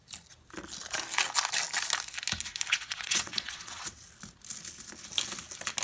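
A paper nickel roll wrapper is crinkled and torn open, and the nickels inside clink and slide against each other as they spill onto a coin mat and are spread out by hand. The sound is a dense run of paper rustling and small metallic clicks.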